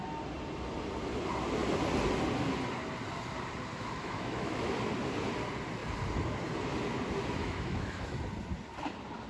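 JR West limited express Haruka electric train passing through a station at speed without stopping: a rush of wheels on rail and air, loudest about one and a half seconds in as the front cars go by. The noise then thins as the last cars pass, with a few sharp clicks of wheels over the rail joints near the end.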